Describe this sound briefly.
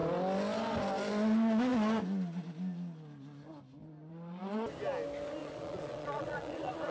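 Osella PA9/90 sports-prototype race car engine revving hard.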